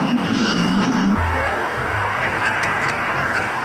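Steady distant engine noise, with a faint high whine that slides slowly in pitch. A low rumble fades out about one and a half seconds in.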